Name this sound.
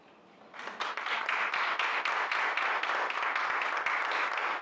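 applause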